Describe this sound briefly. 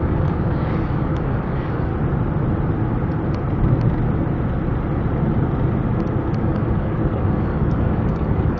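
Steady low road and wind noise inside the cabin of a Volkswagen Golf towed on a tow rope at close to 100 km/h, with a few faint ticks now and then.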